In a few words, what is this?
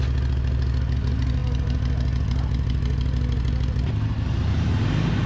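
motorcycle engine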